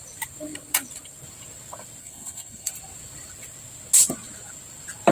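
A few scattered sharp clicks and light knocks of small metal and plastic laptop parts being handled as a hard-drive caddy is taken up. The loudest click comes a little after four seconds in, and two more follow near the end.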